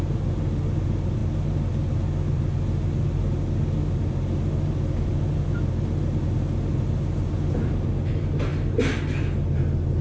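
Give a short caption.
A truck's engine idling steadily with a low hum.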